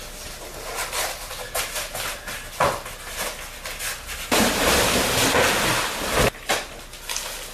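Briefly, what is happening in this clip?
Workshop floor being cleared and covered: bursts of swishing and rustling as interlocking foam floor mats and a drop cloth are handled and laid out, with a few sharp knocks in between.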